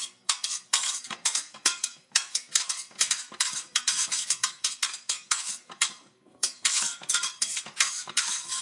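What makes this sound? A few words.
spatula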